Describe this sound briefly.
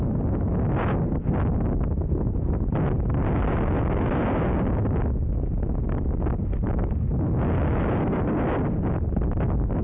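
Loud wind rushing over a camera's microphone during wingsuit freefall flight, a dense steady rush with uneven buffeting that swells and dips.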